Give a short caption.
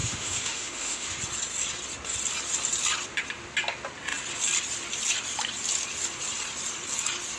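Evaporated milk pouring from a can into a metal bowl of condensed milk, a steady liquid hiss, with a few sharp metallic clinks.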